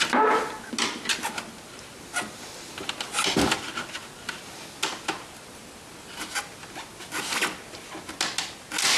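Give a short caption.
Plastic screen bezel of a Toshiba Satellite C655D laptop being pried off with a pick: its clips unclip in a long series of irregular sharp clicks and snaps, some of them loud, with softer plastic scraping and handling noises between them.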